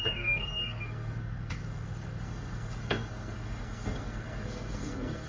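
Passenger train door opening after its open button is pressed: two short two-tone warning beeps, then a hiss coming in about one and a half seconds in and a single clunk about a second later, over a steady low hum.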